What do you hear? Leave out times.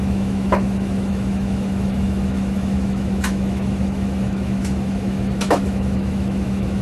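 Steady hum of air-conditioning airflow inside an Embraer airliner's cabin, pressurized on the ground to about 5 PSI differential for a window-seal leak check, with a steady low tone.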